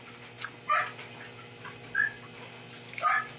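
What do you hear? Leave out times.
Small clicks and smacks of someone eating with his hands over a steady low hum.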